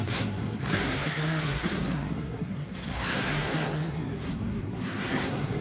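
Monster truck engine revving up and down several times, its pitch rising and falling.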